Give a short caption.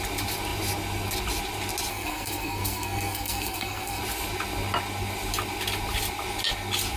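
Small clicks and taps of a knife cutting vegetables in hand and of pieces being dropped into a glass baking dish, over a steady low hum.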